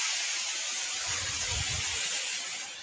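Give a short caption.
A smoking-hot cooking pan hissing and steaming as tap water is run into it, the hot metal quenching.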